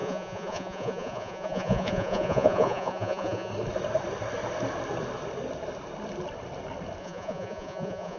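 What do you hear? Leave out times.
Underwater sound of a scuba diver breathing through a regulator.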